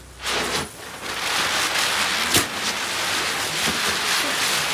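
Several Diwali 'helicopter' firecrackers, lit together, spinning on the ground and hissing steadily as they spray sparks. There are two short whooshes as they catch near the start, and a single sharp crack about two and a half seconds in.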